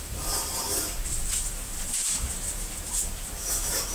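Drawing compass with a pencil lead scratching faintly as it swings circles on an MDF board, with small handling ticks and one short sharper scratch about two seconds in.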